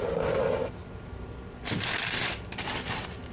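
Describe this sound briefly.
Hands rolling and shaping soft sweet potato bread dough on a floured wooden board: stretches of rubbing and scraping, with a few louder rustles as the loaf is handled.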